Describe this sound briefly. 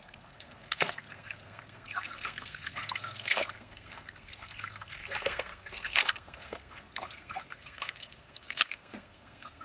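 Water sloshing and dripping as raw pig offal is rinsed by hand in a basin and lifted out dripping into a plastic colander, with irregular splashes, several of them sharper and louder.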